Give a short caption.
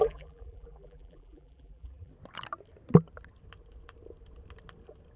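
Underwater sound picked up by an action camera in a waterproof housing on a pole.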